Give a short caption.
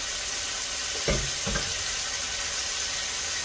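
Pork rib pieces sizzling in hot oil in a pot.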